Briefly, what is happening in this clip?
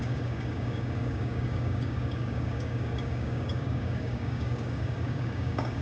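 Pieces of corn on the cob dropped by hand from a plate into a stainless steel pot of water, with a few sharp clinks of plate and pot.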